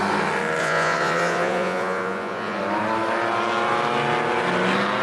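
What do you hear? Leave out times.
Rally cars racing through a tight circuit, Renault Twingo hatchbacks among them: engines revving hard and falling back through gear changes and lifts, over and over, several cars heard at once.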